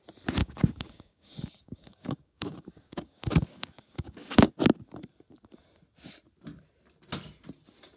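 A run of irregular knocks and thumps, several a second, the loudest about three and a half and four and a half seconds in, with a short hiss about six seconds in.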